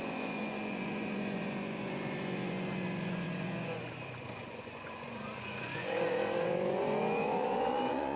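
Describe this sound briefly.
Sport motorcycle engine pulling away and accelerating up through several gears, the pitch climbing and dropping back with each shift.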